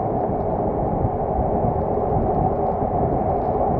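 Steady, dull rush of wind and tyre noise picked up by an action camera mounted on a road bike riding in a pack of cyclists.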